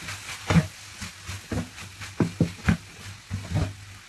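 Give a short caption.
Rice frying and sizzling in a pan as it is stir-fried with chicken, peas and carrots.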